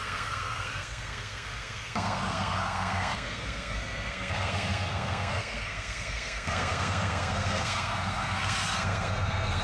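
Heavy diesel engines of a Komatsu crawler bulldozer and a dump truck running under load, a deep steady rumble whose level and pitch jump abruptly every second or so. It cuts off suddenly near the end.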